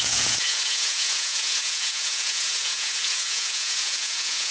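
Thinly sliced pork belly sizzling on a grill pan over a portable butane stove: a steady frying hiss. A low hum underneath cuts off about half a second in.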